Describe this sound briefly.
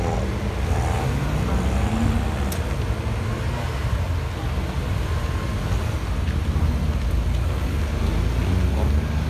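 Mini Cooper S race cars' engines running in the holding area: a steady low engine drone.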